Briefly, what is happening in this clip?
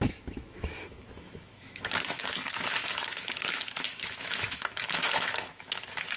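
Plastic food bag crinkling and rustling in bursts as it is opened and handled.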